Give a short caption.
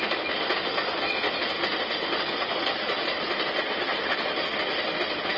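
A New York City Subway 4 train running on the Jerome Avenue elevated steel structure: a steady, even clatter of wheels on the elevated track, with faint thin wheel-squeal tones, played back through a laptop's speakers.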